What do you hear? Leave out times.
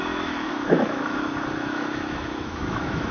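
Single-cylinder dual-sport motorcycle engine running steadily, with a couple of brief knocks.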